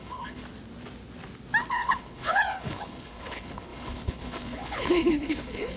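A woman's voice: two short high squeals about two seconds in, then a burst of laughter near the end.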